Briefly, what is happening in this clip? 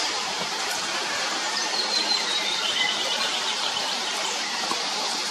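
Wild woodland birds singing and chirping, short phrases repeating, over a steady background hiss.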